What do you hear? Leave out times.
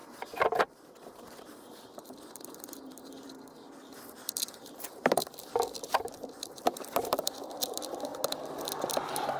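Small metallic clicks and scrapes as the oil drain plug, with its new washer, is threaded in by hand and tightened with a torque wrench.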